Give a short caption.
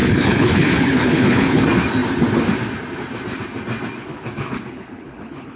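Freight train wagons rolling past at close range, their wheels running steadily on the rails.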